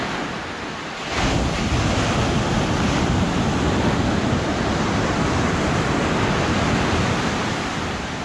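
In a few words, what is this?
ocean waves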